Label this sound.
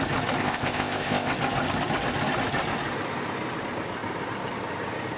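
tractor engine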